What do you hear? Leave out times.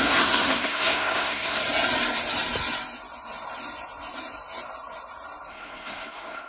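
Commercial flushometer toilet flushing.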